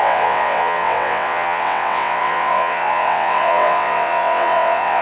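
Theatre audience applauding steadily, easing off slightly near the end.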